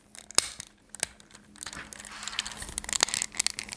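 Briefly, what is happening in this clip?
Plastic parts of a Transformers Studio Series KSI Sentry figure clicking and rubbing as they are pushed and folded into place by hand during transformation.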